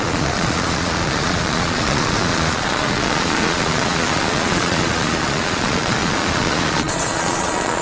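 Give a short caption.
Air rushing over the model glider's onboard camera in flight.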